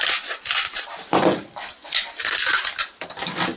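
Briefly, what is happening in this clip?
Hand tin snips biting through a 230 mm abrasive cutting disc.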